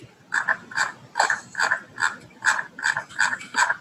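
Computer keyboard keys pressed one at a time at an even pace, about two to three clicks a second, faint over the call audio.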